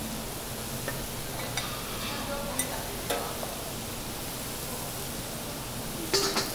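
Sliced mushrooms sizzling steadily on a hot steel teppanyaki griddle, with a few light clicks. Near the end, water poured from a kettle onto the hot griddle flashes into steam with a sudden loud hiss.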